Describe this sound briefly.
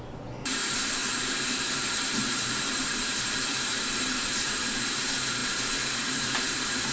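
Water running steadily from a bathroom sink tap.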